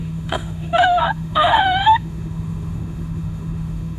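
A woman making two short, wavering, warbly noises with her voice, about a second in and again half a second later, over the steady low hum of a car cabin.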